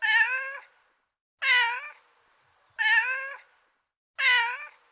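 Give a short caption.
Domestic cat meowing.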